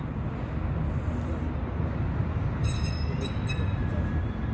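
Tram approaching along street track, a steady low rumble of its wheels and running gear on the rails. A few short high-pitched squeaks come about three seconds in.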